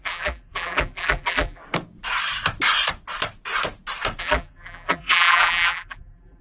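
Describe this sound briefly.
Small magnetic balls clicking sharply as they snap together, with stretches of rattling and rubbing as sheets of the balls are slid, bent and pressed into shape, and a flat metal blade pressed along the rows.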